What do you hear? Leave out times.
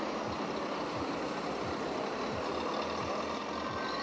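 Radio-controlled model construction machines and trucks at work: a steady engine-like drone with a regular low pulsing, over the hubbub of a crowded hall.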